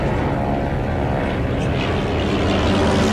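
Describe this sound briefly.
Propeller aircraft engines droning steadily, with most of the sound low in pitch.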